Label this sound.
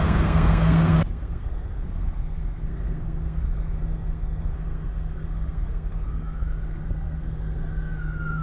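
emergency siren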